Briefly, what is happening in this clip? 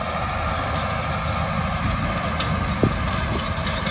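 A classic Ford tractor's engine runs steadily under load, pulling a New Holland 644 round baler whose pickup and drive rattle and click as it bales hay.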